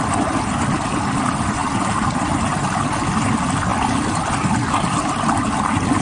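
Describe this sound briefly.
Stream water rushing over rocks: a steady, unbroken wash of water noise.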